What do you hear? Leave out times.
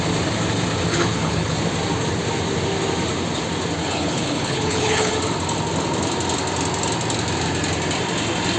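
Bus engines idling in stalled traffic, a steady low rumble.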